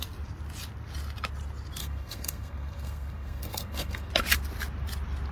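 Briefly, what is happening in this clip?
A metal hand trowel digging into crumbly soil.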